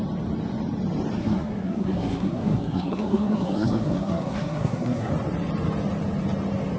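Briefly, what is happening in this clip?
Powerboat engine running steadily with a continuous hum, getting slightly louder.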